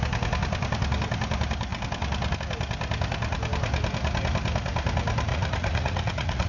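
1950 John Deere A's two-cylinder engine pulling a weight-transfer sled under load, a steady, even popping beat.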